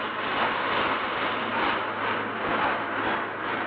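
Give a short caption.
Continuous din of heavy machinery in a locomotive works erecting shop: a dense metallic clatter with frequent sharp knocks over a steady low hum.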